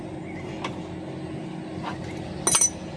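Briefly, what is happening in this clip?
Voltas R32 inverter split-AC outdoor unit running with a steady hum, pulling its own vacuum ('self backup') on the line.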